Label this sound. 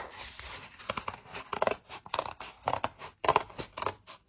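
scissors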